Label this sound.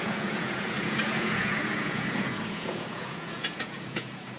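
frying oil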